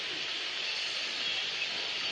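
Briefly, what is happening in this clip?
Steady hiss of rain and tyres on a wet city street.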